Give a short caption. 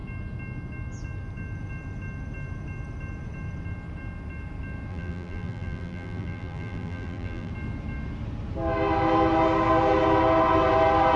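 A freight train rumbles past.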